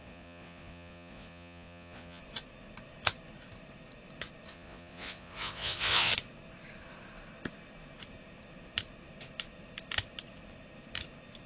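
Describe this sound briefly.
Plastic toy packaging of an L.O.L. Surprise! Hairgoals ball being peeled open by hand.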